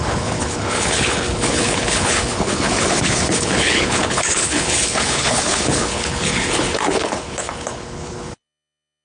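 Handling noise: rustling with scattered clinks and knocks as leather welding gloves go on and a MIG welding gun is taken up, over a faint steady hum. The sound cuts to silence about a second before the end.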